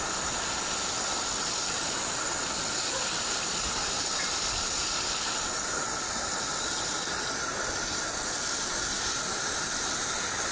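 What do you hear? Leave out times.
Water running steadily onto the soil of a tall raised garden box being flood-watered, heard as an even hiss.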